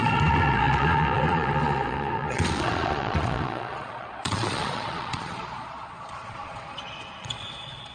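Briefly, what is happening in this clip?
A volleyball being struck and hit back and forth in a rally, with sharp slaps of hands on the ball.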